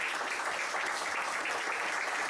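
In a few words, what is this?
audience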